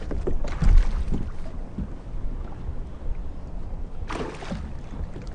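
Water sloshing and splashing around a fishing kayak in about three short bursts, over a steady low rumble.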